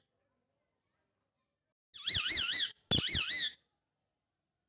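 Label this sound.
parakeet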